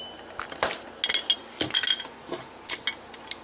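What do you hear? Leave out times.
Irregular metallic clicks and clinks of a screwdriver working on an Edwards 270-SPO manual fire alarm pull station, resetting it after it was pulled.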